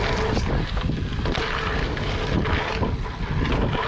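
Wind rushing over the microphone and tyres rolling on gravel as a mountain bike is ridden along a gravel path, with a faint steady hum underneath.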